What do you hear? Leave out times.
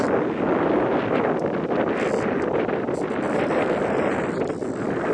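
Wind buffeting the camera microphone on an open boat: a steady rushing noise with a few short crackles.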